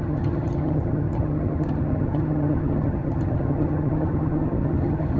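Steady low rumble of a car driving on a highway, heard from inside the cabin: continuous road and engine noise.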